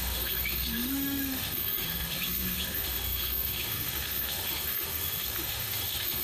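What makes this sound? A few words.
chick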